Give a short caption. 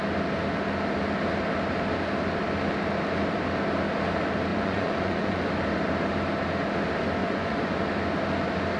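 Sightseeing boat under way, its engine running at a steady cruise: an even drone with a constant hum, mixed with the rush of water along the hull.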